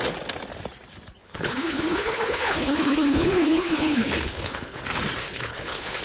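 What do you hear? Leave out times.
Tent door zipper being pulled open in one long stroke: a buzzing whine that wavers up and down in pitch as the pull speeds up and slows, after some rustling of tent fabric.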